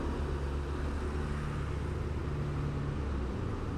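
Motorcycle engine running at low speed in slow traffic, a steady low hum over road and wind noise, its note shifting about three and a half seconds in.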